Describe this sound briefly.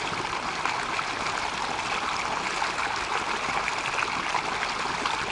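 Small stream spilling over a fallen log into a frothy pool below: a steady, even rush and splash of running water.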